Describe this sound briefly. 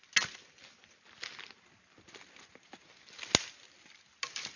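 Footsteps pushing through forest undergrowth, with leaf litter and vegetation rustling and crackling, and two sharp cracks.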